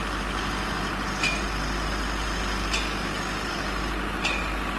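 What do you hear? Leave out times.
Indian Railways WAG9 electric locomotive approaching at the head of a freight train, a steady rumble and hiss.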